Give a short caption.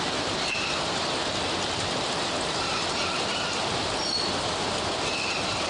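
Steady rain falling, with short high bird calls a few times.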